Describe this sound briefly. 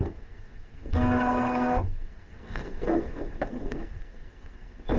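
Bernina B770 embroidery module moving the clamp hoop to the design's corner positions.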